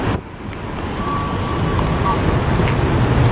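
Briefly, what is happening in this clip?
Road traffic.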